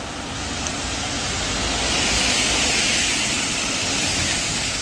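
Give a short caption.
Road vehicles on a wet road.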